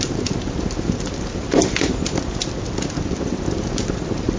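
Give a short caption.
Fire crackling.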